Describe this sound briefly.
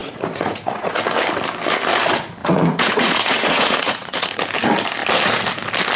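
A metallic foil blind-bag pouch being torn open and crumpled by hand, a dense crackling crinkle that keeps up in rapid bursts.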